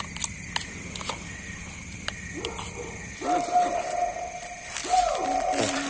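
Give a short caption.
Steady chorus of night insects.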